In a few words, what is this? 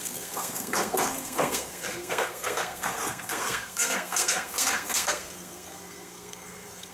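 cat scratching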